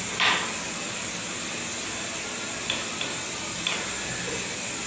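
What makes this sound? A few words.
spray can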